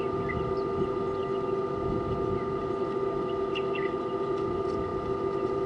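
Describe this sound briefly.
A steady electrical or mechanical hum made of several fixed tones, with faint short bird chirps scattered over it.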